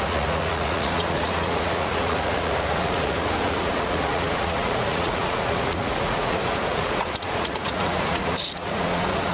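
A steady rushing background noise with a low hum. About seven to eight and a half seconds in come a short run of sharp clicks and a knock, from a ratchet wrench and pliers working a battery terminal nut.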